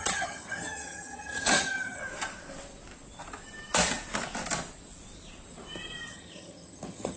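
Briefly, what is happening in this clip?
Sharp plastic clicks and snaps as a laptop's bottom cover panel is pried off its clips.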